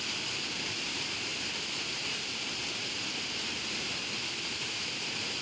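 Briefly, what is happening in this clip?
Water pouring over a concrete dam spillway, a steady rushing noise.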